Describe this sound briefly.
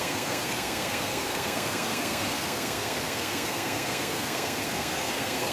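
Steady, even rush of water from a waterfall or stream heard through the forest, with a faint high steady whine above it.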